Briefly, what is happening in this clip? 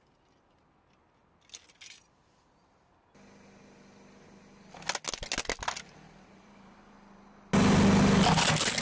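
A car tyre rolling over and crushing plastic toys and dry penne pasta, loud crunching and cracking of plastic.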